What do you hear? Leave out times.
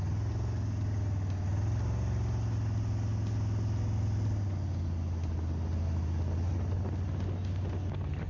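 Jet boat's 5.3-litre LS V8 running hard under load at speed.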